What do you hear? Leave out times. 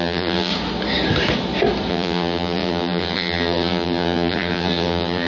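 Close handling noise.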